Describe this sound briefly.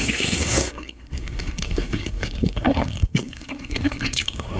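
Close-up chewing and crunching of fresh green onion kimchi: many quick, crisp crunches, with short pauses between mouthfuls.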